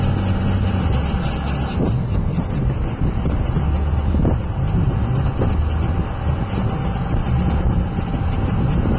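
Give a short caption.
Motor-scooter convoy and road traffic running steadily.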